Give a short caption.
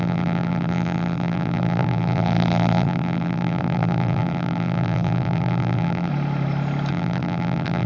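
Kubota KX36-3 mini excavator's diesel engine running steadily while the boom and bucket are worked, digging soil. A few faint clicks and knocks sound over the engine hum.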